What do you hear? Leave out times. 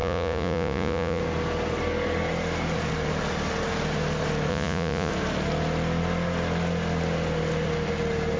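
Side-by-side UTV engine droning steadily as the machine drives through deep water, with water washing around the vehicle.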